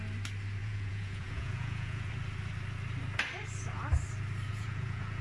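A steady low hum in a kitchen during stir-frying, with a spatula knocking twice against a nonstick frying pan, about three and three and a half seconds in, the second knock the louder.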